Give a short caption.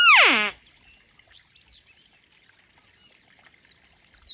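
Cow-elk mew calls.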